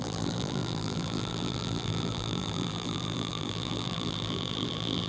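Compressed air hissing and whistling out of a truck brake pedal valve under air-pressure test, a high whistle that grows louder about halfway through over a low steady rumble: the valve is still leaking air.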